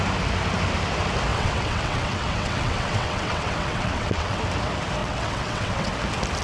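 Steady rain patter over a low rumble, with one short knock about four seconds in.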